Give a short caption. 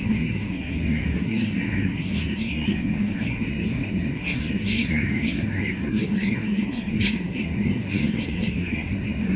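Small birds chirping and twittering: many short, high calls from several birds, over a steady low background hum.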